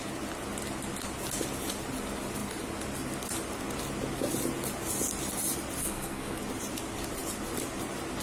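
A sheet of ruled paper being folded and creased by hand: scattered soft rustles and short crisp clicks, busiest around the middle, over a steady low hum.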